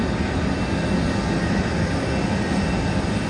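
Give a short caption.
Steady rumbling noise of an airliner being pushed back by an aircraft tug.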